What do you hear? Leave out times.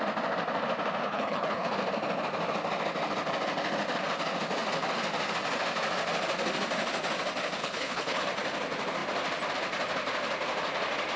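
Steam locomotive exhaust beating from the chimney as it works hard hauling a loaded ore train, with the rumble of the wagons on the rails.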